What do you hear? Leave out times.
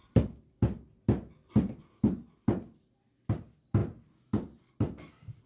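Hammer blows on carpeted stair steps, hammering new stair carpet into place.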